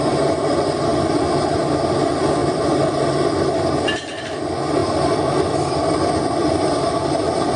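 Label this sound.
gas torch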